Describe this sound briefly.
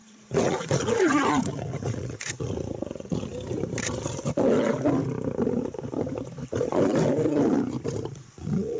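Lions snarling and growling loudly while squabbling over a kill.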